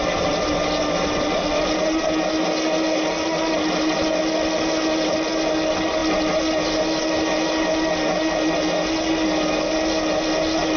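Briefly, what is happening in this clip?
Radio-controlled model racing boat's motor whining steadily, heard close up from on board the hull, with water rushing along the hull.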